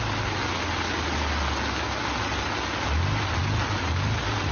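Heavy rain pouring steadily, with a low rumble underneath that swells and fades irregularly.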